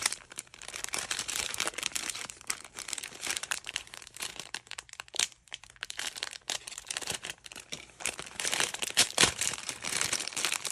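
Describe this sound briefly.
Packaging crinkling and rustling as it is handled and opened.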